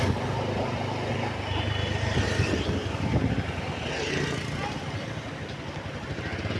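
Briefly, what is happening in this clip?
Steady engine hum and road noise of a moving motor vehicle, heard from on board.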